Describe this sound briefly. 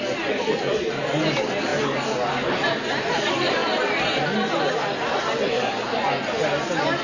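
Many students talking at once, a steady babble of overlapping voices with no single speaker standing out.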